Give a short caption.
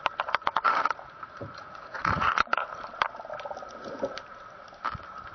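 Underwater recording of handling noise: many sharp knocks and scrapes against the camera, with gurgling water surges and a steady high hum throughout.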